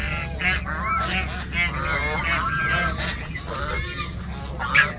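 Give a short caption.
A flock of geese, Canada geese among them, honking over and over, several birds calling over one another, under a steady low hum.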